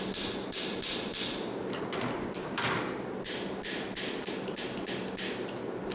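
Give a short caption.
Plastic gel pens being handled: a string of sharp plastic clicks as a pen is worked in the fingers.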